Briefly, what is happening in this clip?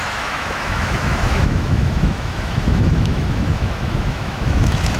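Water splashing and swishing as a hunter and a retriever wade through a flooded marsh, with wind rumbling on the microphone.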